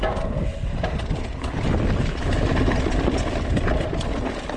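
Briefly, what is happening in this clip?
Mountain bike ridden over a rocky, leaf-strewn trail: wind buffets the microphone while the tyres and frame clatter and knock over the rocks.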